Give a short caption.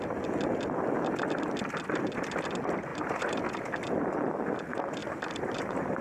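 Mountain bike riding fast down a dirt singletrack, with a steady rush of wind on the microphone over the tyres on dirt.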